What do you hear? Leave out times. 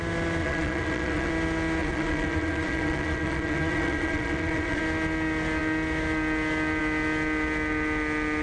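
Electric motor and propeller of a TBS Caipirinha FPV flying wing, heard from the onboard camera: a steady buzzing whine at near-constant throttle, over a low rush of wind.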